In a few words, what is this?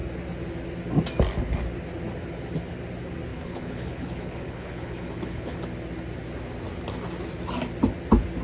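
impact wrench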